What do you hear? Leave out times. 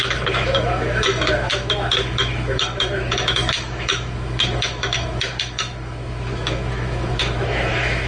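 Glass mason jar clinking against a stainless steel measuring cup as brown sugar is shaken out of it into the cup.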